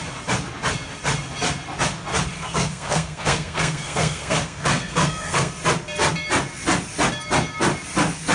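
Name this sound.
steam locomotive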